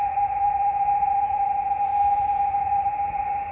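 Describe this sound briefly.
Steady single-pitch beat note of an unmodulated microwave carrier, received through a 10 GHz transverter and FT-817 transceiver and heard from the radio's speaker over receiver hiss.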